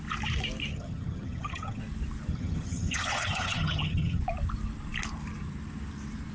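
Irregular splashing and sloshing of shallow muddy water as a person wades through a flooded rice paddy and gropes in the water by hand, with a cluster of louder splashes about three seconds in.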